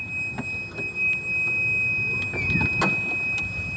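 Golf cart's reverse warning buzzer sounding one steady high tone as the cart backs up. A few knocks and rattles from the cart come through it, the loudest a little after two and a half seconds in.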